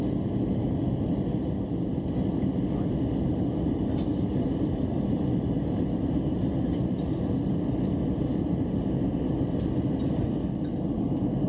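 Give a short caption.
Steady cabin noise of an Airbus A320 in flight on approach: an even low rush of airflow and engine noise, with a faint steady hum.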